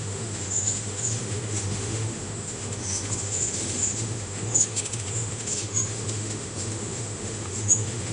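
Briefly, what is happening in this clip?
A crowd of hummingbirds feeding and squabbling: a constant stream of short, high chips and twitters over the low buzz of their wings, with quick whirs as birds dart close past.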